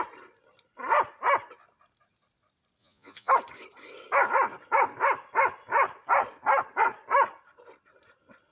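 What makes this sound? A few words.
dog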